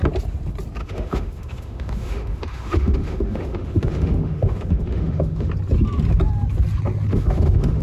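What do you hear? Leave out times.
Five-week-old puppies playing on a wooden deck: claws tapping and paws scuffling on the boards in quick irregular clicks and knocks, with a rubber toy being pushed and chewed.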